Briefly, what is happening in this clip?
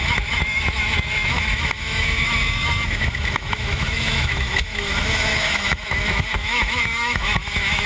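TM K9c 125cc two-stroke shifter kart engine at full racing pace, its pitch repeatedly climbing and falling as the kart accelerates and slows through the corners, heard from onboard with heavy wind buffeting on the microphone.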